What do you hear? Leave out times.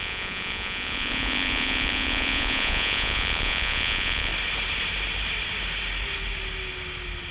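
Snowmobile running at trail speed under a loud rush of noise, its engine note rising briefly and later falling slowly as the throttle is eased off.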